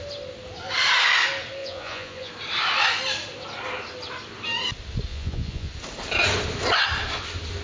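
Macaws squawking: several loud, harsh, raspy screeches in an aviary. A low rumble comes in from about five seconds in.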